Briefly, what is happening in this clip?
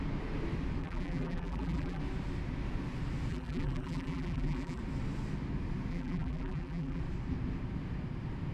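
Tokyo Metro 7000 series subway car running at speed through a tunnel, heard from inside the car: a steady rumble and hiss of wheels on rail with no clear motor whine.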